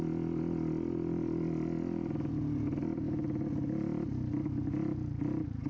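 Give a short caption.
Honda Win trail motorcycle fitted with a Yamaha Jupiter four-stroke engine, running as it is ridden off-road, its pitch rising and falling with the throttle.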